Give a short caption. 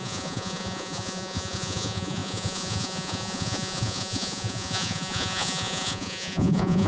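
Three metalworking sounds in turn. First an oxy-fuel cutting torch hisses steadily as it cuts thick steel plate.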